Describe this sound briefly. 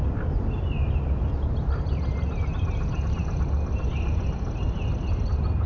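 Hooded merganser ducklings peeping: many short, high calls repeated irregularly, over a steady low rumble.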